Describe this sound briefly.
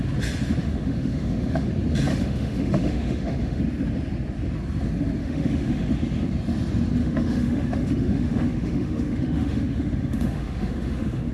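Freight train of covered hopper cars rolling past close by: a steady low rumble of steel wheels on rail, with scattered sharp clicks and clacks from the running gear.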